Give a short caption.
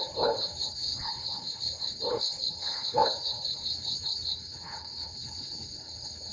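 Crickets or similar insects trilling steadily at a high pitch.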